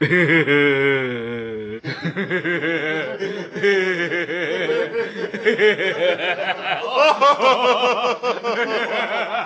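A man laughing hard. The first two seconds are one drawn-out wavering laugh, followed by quick repeated bursts of laughter.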